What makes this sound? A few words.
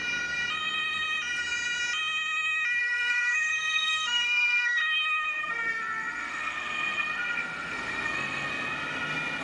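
ambulance siren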